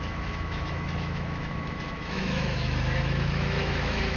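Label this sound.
sawmill engine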